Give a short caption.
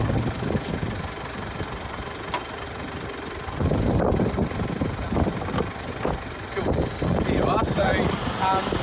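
A Mitsubishi Pajero's engine idles with a low hum while a series of sharp clunks and knocks comes from the car's door and bonnet being opened, latched and propped.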